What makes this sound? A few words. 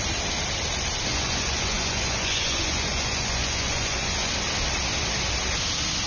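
noise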